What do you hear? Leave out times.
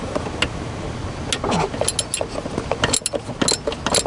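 Socket ratchet clicking as it loosens the 10 mm hold-down bolt of a 1993 Toyota Camry's vehicle speed sensor.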